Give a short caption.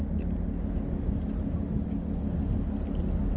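Diesel engines of the Great Lakes freighter Hon. James L. Oberstar running steadily as the ship passes close by: a deep, even drone.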